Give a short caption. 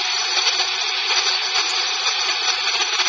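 A few sharp knocks.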